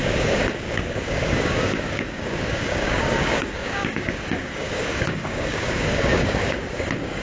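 Fireworks aerial shells bursting: about a dozen sharp bangs at uneven intervals, some in quick pairs, over a steady background of voices.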